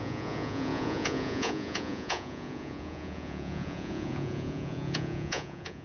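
A bit screwdriver tightening the four bolts of the square cover plate on a Honda CD70 engine. It gives scattered sharp metallic clicks, four around one and a half seconds in and three more near the end, over a steady low hum.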